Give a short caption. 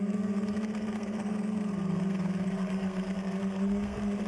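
Quadcopter's electric motors and propellers buzzing steadily at close range, heard from a camera mounted on the craft.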